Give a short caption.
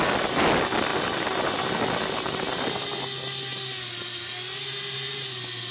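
MJX Bugs 3 quadcopter's brushless motors spinning Dalprop 6045 tri-blade propellers: a steady whine with several pitches that shift slightly as the throttle changes.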